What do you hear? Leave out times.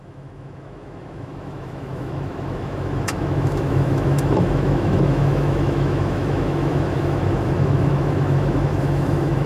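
A car driving along a road: steady engine and tyre noise with a low hum.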